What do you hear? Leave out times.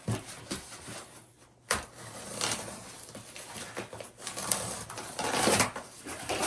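Handling noises of unpacking a speaker's carry bag from its packaging.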